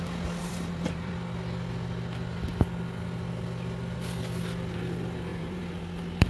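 Steady low hum, with two sharp clicks about three and a half seconds apart.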